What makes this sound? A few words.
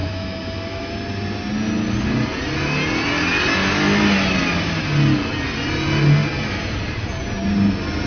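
car engine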